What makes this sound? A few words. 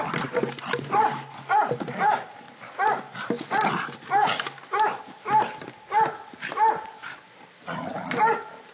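dog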